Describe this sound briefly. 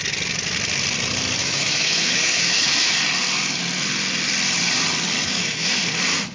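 Modified pulling tractor's engine running flat out under load during a pull, a loud steady roar.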